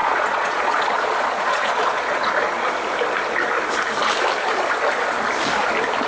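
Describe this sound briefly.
Shallow river running steadily over a riffle.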